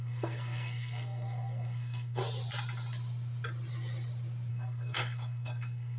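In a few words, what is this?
oil lamp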